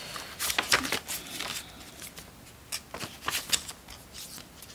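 Paper pages of a stitched art journal being turned by hand: faint, short rustles and flicks of paper scattered through.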